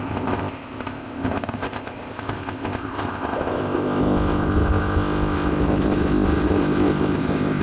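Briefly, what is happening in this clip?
Dirt bike engines running on the road, the engine note rising and falling as the throttle changes, with wind buffeting the microphone.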